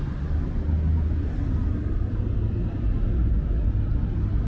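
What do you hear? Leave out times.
City street ambience with a steady low rumble of road traffic.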